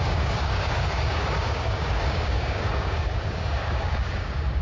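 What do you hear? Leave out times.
Boeing 787-8 Dreamliner's twin General Electric GEnx-1B turbofans holding a steady whine.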